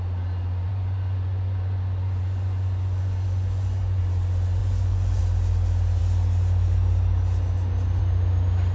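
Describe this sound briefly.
MBTA commuter rail train rolling past on the rails over a steady low diesel engine drone.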